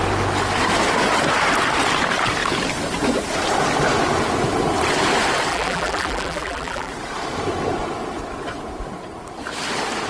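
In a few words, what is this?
sea waves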